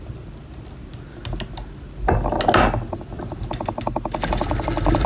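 Foster Victoria vintage circular sock machine: a few light metallic clicks of the latch needles being moved by hand, a sharp clack near the middle, then a fast, even run of clicks, about ten a second, as the machine is cranked round.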